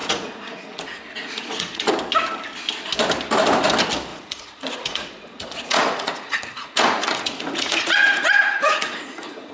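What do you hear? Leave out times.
Petit Brabançon dog barking and yelping in excited bursts over the clacking of a pinball machine's flippers, bumpers and ball.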